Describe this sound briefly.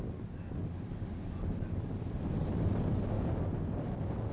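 Wind buffeting the microphone and water rushing past a moving tour boat, a steady loud rumble.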